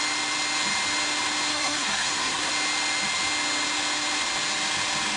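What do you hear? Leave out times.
Servo-driven CNC milling machine cutting: the spindle and cutter run with a steady, loud rushing noise and a constant high whine.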